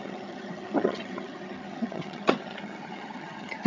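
A person gulping soda while chugging it from an upturned plastic bottle: faint separate swallows about a second and a half apart, with a sharp click near the end as the drinking stops.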